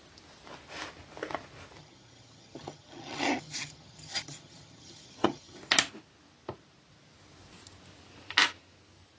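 Small objects being handled and set down on a wooden desk: scattered taps and clicks of plastic bottles and tools, with a brief rustle, and the sharpest knock about five and a half seconds in.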